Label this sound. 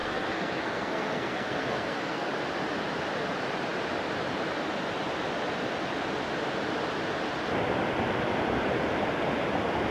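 spillway water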